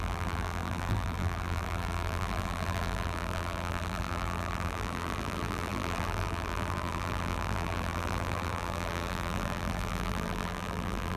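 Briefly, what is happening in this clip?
Old tracked excavator's diesel engine running steadily as it digs and dumps soil.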